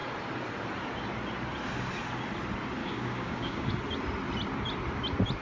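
Baby chicks peeping: a run of short, high, falling peeps starting a little past halfway in, over a steady hiss with a low hum. A single soft thump comes near the end.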